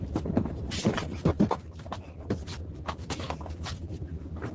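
Handling noise from a massage chair being assembled: a few sharp knocks and clicks as a hand works at its side panel and seat cover, the two loudest close together about a second in, then faint small taps.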